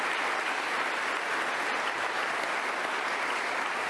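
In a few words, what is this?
crowd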